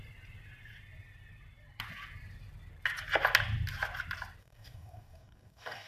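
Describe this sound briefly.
Dry lasagne sheets being handled and laid into a glass baking dish.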